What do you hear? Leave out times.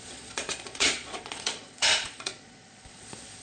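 Plastic DVD cases being handled.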